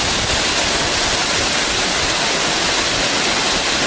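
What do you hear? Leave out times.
Waterfall pouring over granite rock: a steady, unbroken rush of falling water.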